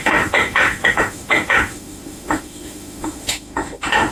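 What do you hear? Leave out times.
A stainless-steel pressure cooker's lid is twisted free and lifted off the pot.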